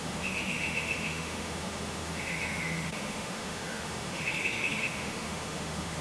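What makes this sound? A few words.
animal call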